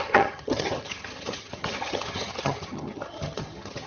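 A cardboard box and its packaging being handled and opened by hand: a sharp knock at the start, then continuous rustling and scraping with small clicks.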